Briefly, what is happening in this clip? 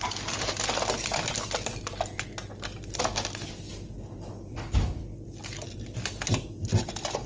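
Aluminium foil wrapped over a container crinkling and crackling as fingers pinch, lift and fold it, in irregular bursts.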